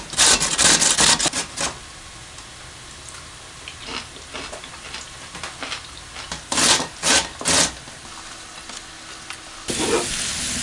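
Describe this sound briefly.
Kitchen sounds in sequence: a glass jar of fermented cucumbers handled and its lid taken off, with scattered light clicks.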